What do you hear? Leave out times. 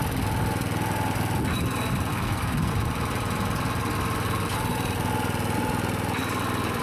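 Neva MB2 walk-behind tractor's engine running steadily under load as it pulls a potato planter along the furrow.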